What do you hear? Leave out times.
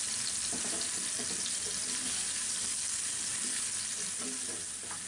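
Soaked soya chunks sizzling steadily as they fry in hot oil in a non-stick pan, with the scrape of a slotted spatula stirring them now and then.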